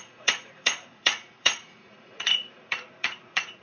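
Hand hammer striking a hand-held punch driven into a red-hot railroad spike on an anvil: nine sharp, ringing metal-on-metal clinks, about two and a half a second, with a short pause about two seconds in.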